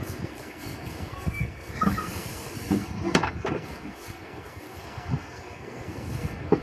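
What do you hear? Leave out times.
Loose dry casting sand pouring out of a tipped steel drum into a steel box, a steady rushing hiss as the lost-foam flask is emptied. A few knocks of the metal drum.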